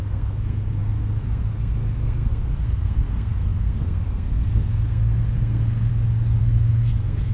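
Low, steady rumble of distant road traffic, swelling a little about four and a half seconds in.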